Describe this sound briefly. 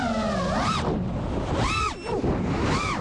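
FPV quadcopter's motors whining, the pitch sweeping up and down with the throttle.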